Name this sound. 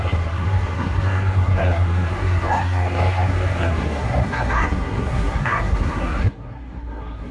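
traffic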